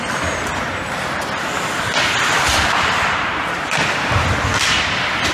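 Ice hockey play around the net: skates scraping on the ice with four sharp cracks of sticks and puck striking, bunched in the middle.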